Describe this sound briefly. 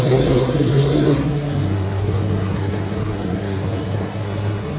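A motor engine hums steadily.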